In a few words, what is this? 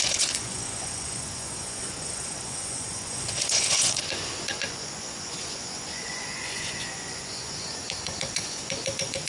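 pebbles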